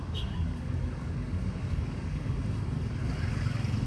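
Steady low rumble of road traffic passing close by, with a rushing hiss that swells near the end as a vehicle goes past.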